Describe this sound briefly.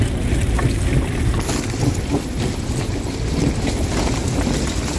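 Stone crusher crushing rock: a steady heavy machine rumble under a dense crackle of stones knocking and breaking.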